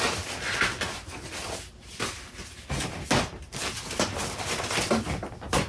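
Papers rustling and shuffling as they are leafed through by hand in a cardboard box, with several sharp slaps and knocks of paper and card spread through the rustling.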